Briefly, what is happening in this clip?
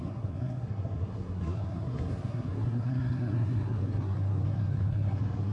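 Cummins ISL9 diesel engine of a NABI 416.15 transit bus heard aboard while the bus is under way, a steady low drone.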